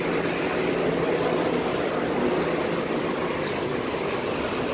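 Steady city street noise of passing traffic, with a faint low hum through the first few seconds.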